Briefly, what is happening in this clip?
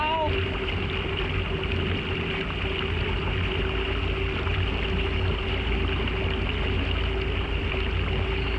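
A boat's motor running steadily while cruising, a constant low rumble with a steady hum, mixed with wind and water noise.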